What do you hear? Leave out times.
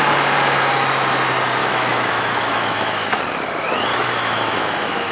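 1982 Yamaha XJ650's air-cooled inline-four engine running under way, its pitch sinking slowly as the bike rolls off.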